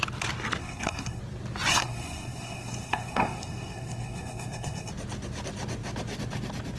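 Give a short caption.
Coloring on paper: faint, rapid back-and-forth strokes scratching across the page.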